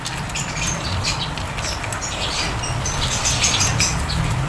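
Light, irregular clicks and rattles of a plastic phone-holder clamp being handled and fitted onto a stand, with faint short high chirps among them.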